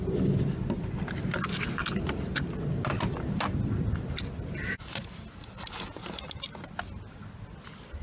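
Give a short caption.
Hands handling a plastic cassette case.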